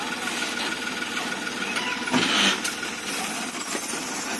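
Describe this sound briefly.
Small pickup truck's engine running as the truck pulls away loaded with a mini excavator.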